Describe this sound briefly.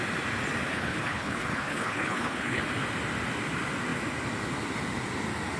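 Steady, even rushing of a waterfall heard from a lookout high above it, unchanging throughout.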